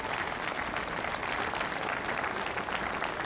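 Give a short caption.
Crowd applauding: many hands clapping at a steady level.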